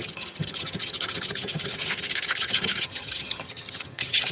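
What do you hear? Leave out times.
Hand-sanding the brass cap and band of a model steam locomotive's painted smoke stack with a small abrasive pad: scratchy rubbing strokes with brief pauses between them.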